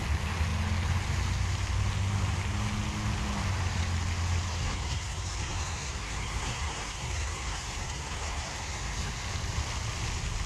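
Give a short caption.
Steady rushing noise with a low engine hum under it that shifts in pitch now and then.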